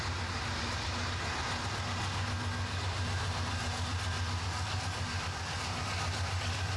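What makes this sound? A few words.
diesel locomotive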